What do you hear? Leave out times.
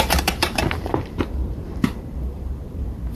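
Steel bricklaying trowel scraping and tapping on bricks and wet mortar, in irregular clicks and short scrapes.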